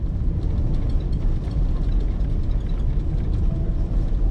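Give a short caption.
Cabin noise of a Boeing 777-300ER landing, heard from a window seat behind the wing: a steady low rumble of airflow and engines on short final.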